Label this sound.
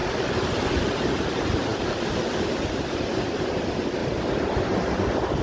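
ocean surf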